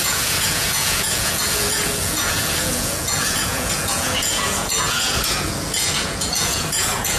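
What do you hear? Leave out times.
Food sizzling on a teppanyaki hot plate, with metal spatulas scraping and clacking on the griddle in quick, irregular strokes.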